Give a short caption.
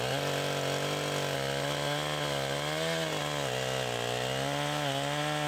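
Husqvarna two-stroke gas chainsaw revving to full throttle and cutting through a thick log, its pitch wavering as the chain bogs under load and recovers.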